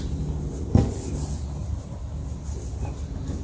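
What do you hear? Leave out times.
Soft rustling of satin fabric being gathered and handled by hand, over a low steady hum.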